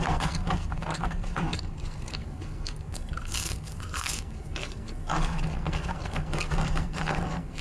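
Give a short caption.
Close-miked eating sounds of a person biting and chewing shawarma wrap and french fries.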